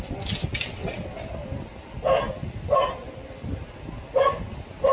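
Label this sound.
dog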